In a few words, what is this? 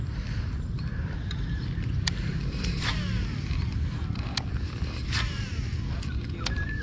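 wind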